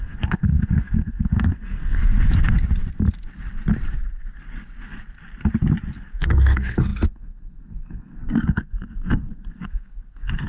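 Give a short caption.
Footsteps through tall grass, with grass blades brushing and rustling against legs and gear in an irregular rhythm.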